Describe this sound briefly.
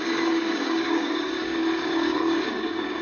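Film soundtrack played through a TV speaker: the steady drone of a twin-engine seaplane's propeller engines under action-scene noise.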